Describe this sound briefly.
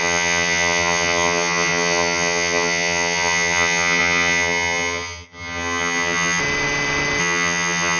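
Electrafun RC plane's electric motor and propeller running in flight, heard from the plane's onboard camera: a steady whine of several held tones over a rush of noise.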